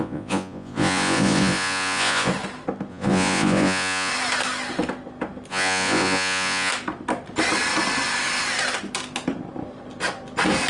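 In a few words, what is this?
electric screwdriver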